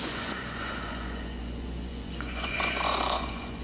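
Recorded snoring of a man sleeping on his side, played faintly through a phone's speaker, with a louder snoring breath about three seconds in; it is a side snore.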